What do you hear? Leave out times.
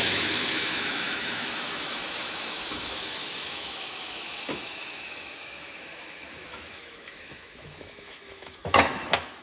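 PIT STOP mini speed creasing and perforating machine's suction-feed blower running down after being switched off.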